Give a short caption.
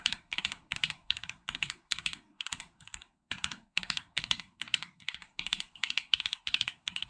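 Typing on a Portico mechanical keyboard with lubed, filmed Durock Lavender switches and 65 g springs, without a silicone dampener in the case.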